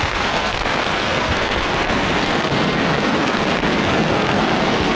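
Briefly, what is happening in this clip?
Steady rain falling, an even hiss.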